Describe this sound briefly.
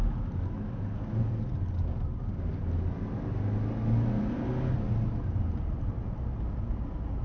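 Saab 96 V4 engine and road noise heard from inside the cabin.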